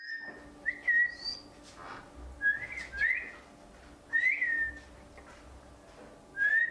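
Male ringneck parrot whistling a series of short, clear notes, each gliding up and then down in pitch, with pauses of a second or two between them.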